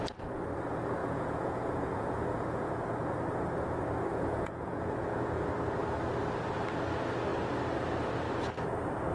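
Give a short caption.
Ceiling-mounted electric unit heater running, its three-blade fan giving a steady rush of air with a motor hum underneath.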